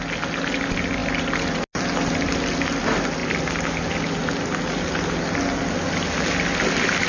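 Food frying in hot oil in a wok-style kadai: a steady sizzle full of fine crackles, with a steady low hum underneath. The sound cuts out briefly about one and a half seconds in.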